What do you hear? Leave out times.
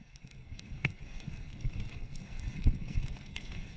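Mountain bike riding fast over a rough dirt trail: a continuous rumble from the tyres and frame, with frequent rattles and clicks from the bike jolting over bumps.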